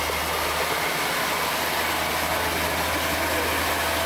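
Diesel engine of a road-rail Unimog running steadily as it drives past along the track, a little louder as it draws level.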